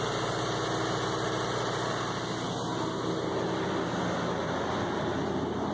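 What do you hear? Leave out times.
John Deere 4045HF285 four-cylinder turbocharged diesel engine of a 95 kW generator set running steadily with a constant hum.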